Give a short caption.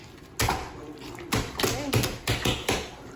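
Homemade slime (glue, soda and contact-solution activator) being squeezed, stretched and slapped in a plastic tub. It gives a quick run of about nine sharp, irregular pops and snaps.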